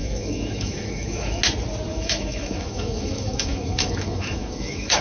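A few sharp, scattered clicks over a faint background, the two loudest about one and a half seconds in and near the end.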